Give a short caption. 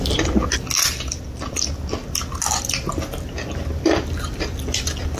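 A person biting and chewing a crunchy snack.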